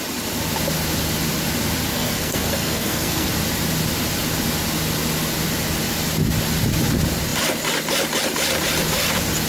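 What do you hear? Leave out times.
Hitachi NV83A2 coil framing nailer being reassembled: metal parts knocking and clicking, with a cordless drill/driver running in short bursts to drive in the housing bolts.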